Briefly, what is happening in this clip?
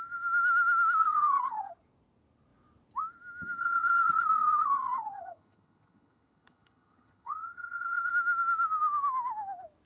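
A person whistling an imitation of the eastern screech owl's whinny.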